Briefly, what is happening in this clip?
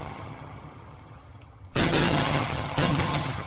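Large aerial firework shells going off in a display.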